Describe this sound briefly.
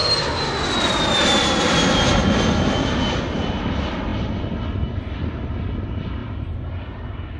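Cessna Citation twin-turbofan business jet passing on its takeoff climb.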